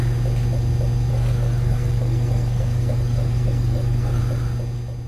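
Steady low electrical hum from the supply powering a homemade hydrogen electrolysis cell that has just been plugged back in, with faint ticks about four times a second. The sound fades out about four and a half seconds in.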